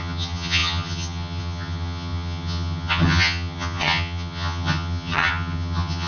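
Mirin poured from a measuring spoon over raw shrimp in a stainless steel bowl, followed by a few short clicks and knocks of the bottle and spoon being handled and set down, the loudest about three, four and five and a half seconds in, over a low steady hum.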